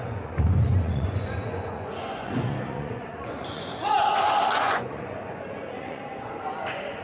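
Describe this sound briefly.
Badminton singles rally on a wooden indoor court: racket strikes on the shuttlecock, shoe squeaks and footfalls in a large hall.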